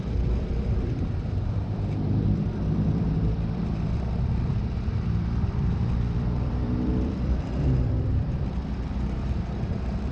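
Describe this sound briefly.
Motorcycle riding through town traffic: its engine runs continuously with the note shifting up and down in pitch now and then, over steady road and wind noise, with other vehicles such as a jeepney running close by.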